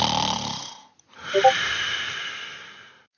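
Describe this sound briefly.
Snoring and heavy sleep breathing: three long breaths in a row, the first with a low buzz.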